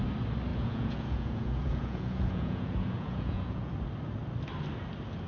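Car engine idling steadily, a low even hum, with a faint click about three quarters of the way through.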